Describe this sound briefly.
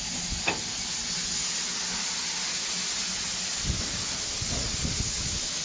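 Steam tank locomotive standing still, with steam hissing steadily from its cab fittings.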